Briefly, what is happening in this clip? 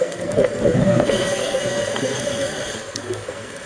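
A scuba diver breathing through a regulator, heard underwater: gurgling exhaled bubbles.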